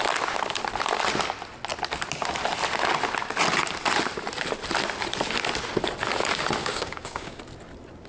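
A yellow padded paper mailer being torn open and crumpled by hand: dense crackling and crinkling paper, easing off near the end as the box is drawn out.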